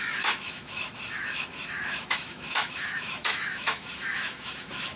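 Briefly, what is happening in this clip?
Irregular sharp clicks and rubbing from a phone being handled close to its microphone. Behind them, crows caw now and then.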